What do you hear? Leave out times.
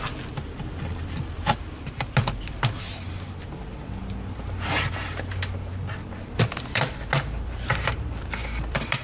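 Plastic retaining clips under a Dell Latitude 5520 laptop's bottom cover snapping loose one after another as the cover is pried free, heard as sharp clicks at irregular intervals with handling and rubbing of the case between them. The clicks are the sign that the cover is releasing properly.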